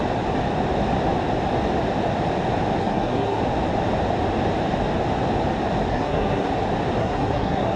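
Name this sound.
spillway water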